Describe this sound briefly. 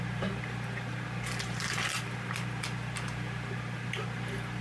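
Mouth and handling sounds of someone tasting a hard lollipop.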